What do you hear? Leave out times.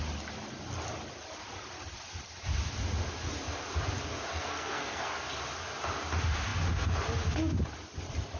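Wind and handling noise rumbling on a phone microphone in uneven gusts.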